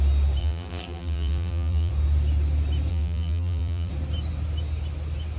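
Nestlings begging with faint, high, short cheeps repeated about twice a second, over a steady low rumble that eases a little about half a second in.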